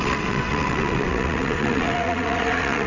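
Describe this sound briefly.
Indian Railways passenger coaches rolling past at close range on the next track: a loud, steady rumble of wheels on rails.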